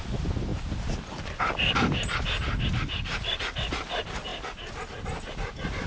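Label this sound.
dog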